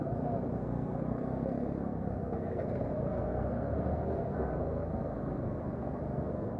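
Motorcycle engine running steadily at low speed, mixed with wind and tyre rumble over a rough gravel track.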